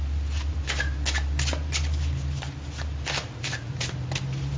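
Tarot cards being shuffled by hand: a run of quick, irregular snaps, over a low steady hum.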